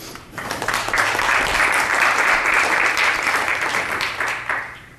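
Audience applauding: clapping swells about a second in, holds, and dies away near the end.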